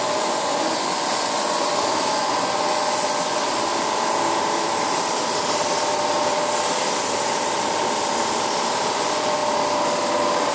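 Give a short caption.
Compressed-air paint spray gun hissing steadily as paint goes onto a car body, over a steady machine hum with a few unchanging tones.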